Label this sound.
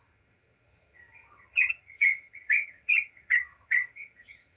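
bulbul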